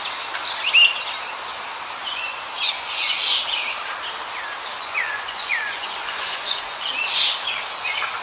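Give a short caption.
Many small birds chirping.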